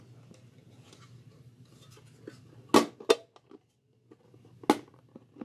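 Antique Preston mess kit's metal plate and skillet pressed together by hand into a closed, tight-fitting baker: soft handling rustle with sharp metal clicks, two close together about halfway through and one more near the end.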